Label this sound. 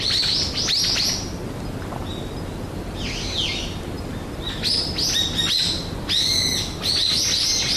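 bird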